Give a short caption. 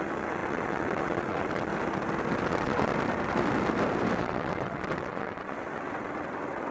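Go-kart's 390 cc four-stroke engine running at racing speed, its pitch rising and falling as it accelerates out of the corners and lifts into them, over a steady rushing noise.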